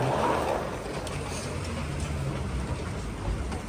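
A steady low rumble, as inside a moving vehicle, with a louder rushing noise in the first second.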